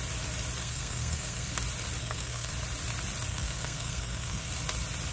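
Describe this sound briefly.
Shredded trumpet mushrooms and bell peppers sizzling as they fry in a pan, with a few light knocks of a utensil.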